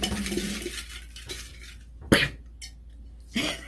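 A hand rummages through paper entry slips inside a large ceramic mug: a rustling with light clinks against the mug in the first second, then one sharper, louder sound a little past halfway.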